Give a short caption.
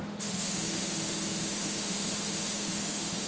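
Gravity-feed paint spray gun hissing in repeated passes, the air cutting off briefly each time the trigger is released.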